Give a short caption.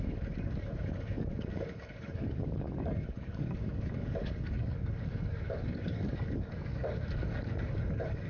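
Bicycle being ridden on a paved road: a steady rumble of tyres and wind on the microphone, with frequent small rattles and knocks from the bike.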